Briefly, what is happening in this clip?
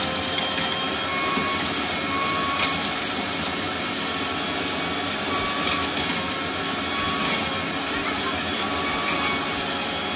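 Electric juicer motor running.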